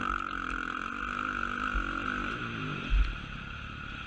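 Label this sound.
dirt bike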